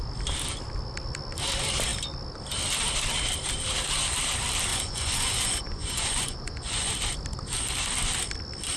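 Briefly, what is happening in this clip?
Baitcasting reel being cranked, its gears whirring as a chatterbait is retrieved. Under it are wind rumble on the microphone and a steady high insect buzz.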